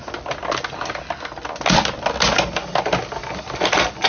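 Big Shot die-cutting machine being hand-cranked, pulling a cutting-plate sandwich with a scalloped circle die and cardstock through its rollers: a string of clicks and knocks, the loudest about two seconds in.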